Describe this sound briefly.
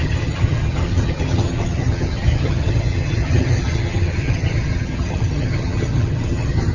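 Double-stack intermodal freight cars rolling past, a steady loud rumble of steel wheels on rail.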